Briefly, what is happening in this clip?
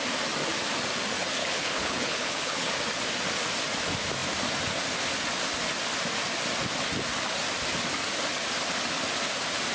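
Steady rushing, splashing water noise from a shallow cement tank packed with baby catfish, like a stream or heavy rain.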